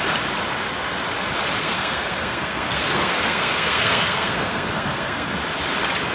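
Choppy sea waves washing, with wind, in a steady noise that swells and eases slowly.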